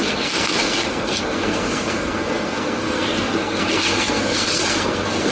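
Printed paper sheets rustling as they are handled and leafed through, in a few short bursts.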